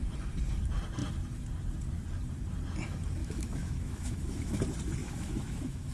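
Steady low rumble of wind buffeting the microphone, with faint scratches and light ticks as a shrimp lure's hook point is rubbed against rock to sharpen it, the point having gone blunt from knocking on the rocks.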